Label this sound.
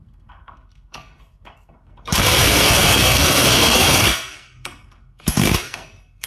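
impact wrench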